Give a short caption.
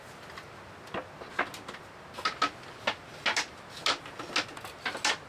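Wooden knocks and clacks as plywood shelf boards are handled and slotted into a knock-down wooden shelf frame.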